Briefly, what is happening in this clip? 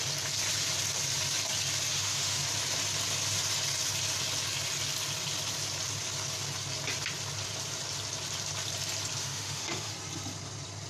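Chicken, potatoes and onion sizzling in a soy-sauce braise in a nonstick wok, over a steady low hum.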